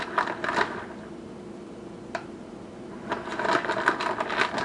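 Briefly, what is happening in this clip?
Rustling and crinkling of shredded cheese being spread by hand over a pizza in a baking dish, in two spells of dense small ticks with a single sharp click between them.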